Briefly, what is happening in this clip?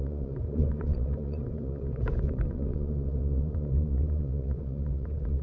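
A car driving, a steady low rumble of engine and tyres on the road, with a few light clicks and rattles scattered through it.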